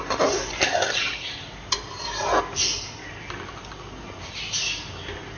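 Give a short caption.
Slotted spoon scraping and knocking against a metal pot at intervals while stirring chicken pieces frying in ghee.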